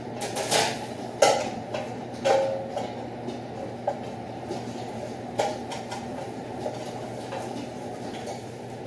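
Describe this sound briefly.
Metal spoon scraping and knocking against a stainless-steel saucepan at irregular intervals while tomato paste is stirred as it fries. Beneath it runs the steady low rumble of a commercial kitchen extractor hood.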